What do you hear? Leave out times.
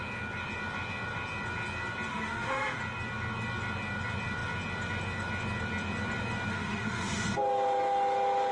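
A BNSF freight train's lead GE ES44DC locomotive approaching and sounding its horn in three blasts.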